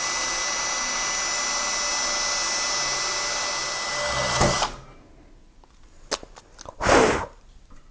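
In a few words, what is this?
cordless drill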